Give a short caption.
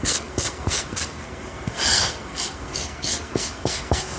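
Felt tip of a Sharpie marker scratching across lined notebook paper in quick short strokes, in bursts with pauses between them.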